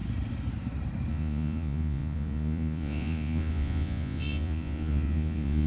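Several Royal Enfield single-cylinder motorcycles running at low speed, their engines idling and pulling away in a steady low rumble. A brief high-pitched beep cuts in about two-thirds of the way through.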